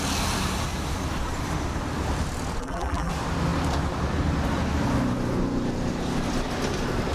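Busy city street traffic: cars and buses driving past, with a deep engine hum that swells about halfway through and eases off near the end.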